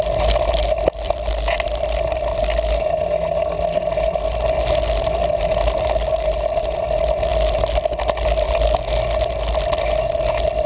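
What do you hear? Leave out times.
A mountain bike riding over a dirt singletrack, heard through a bike-mounted action camera: a steady rumble of trail vibration and wind on the camera housing, with rattling. A constant mid-pitched hum runs through it.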